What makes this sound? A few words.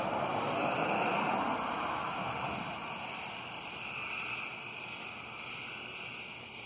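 frogs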